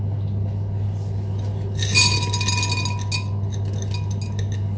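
A small glass bowl clinks against the clear blender jug about two seconds in and rings briefly, with a patter of seeds tipped into the jug. A steady low hum runs underneath.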